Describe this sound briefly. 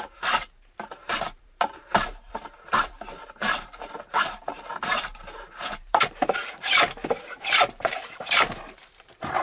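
Wooden board being shaved by hand with a bladed tool, curled shavings coming off.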